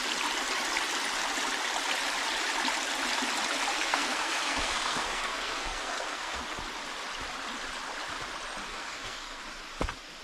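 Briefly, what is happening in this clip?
Creek water running steadily over rocks and through shallow pools, an even rushing and gurgling.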